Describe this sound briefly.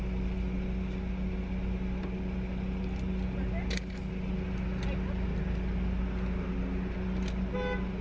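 Car engine idling, a steady low hum heard from inside the cabin.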